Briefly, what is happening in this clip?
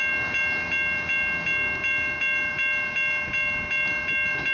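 Freight train cars rolling slowly past, with wheels clattering on the rails. Over it a grade-crossing bell rings steadily.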